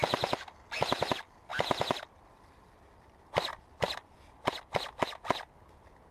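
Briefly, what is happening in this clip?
Airsoft gun firing close by.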